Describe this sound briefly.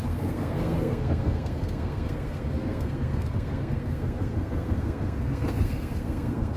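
A car driving along, with a steady low rumble of road and engine noise heard from inside the cabin.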